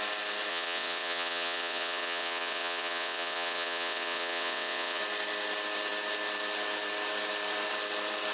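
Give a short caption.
Small outboard motor running steadily at cruising speed, driving a flat-bottomed boat across a lake.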